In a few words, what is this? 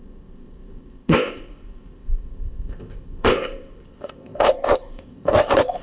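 rifle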